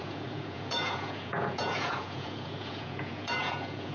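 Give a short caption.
Vegetables sizzling steadily in oil in a metal kadai.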